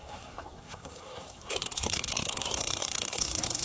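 A fishing reel's ratchet clicking loudly and very fast, starting suddenly about one and a half seconds in. Before it, small knocks and water lapping against a small boat.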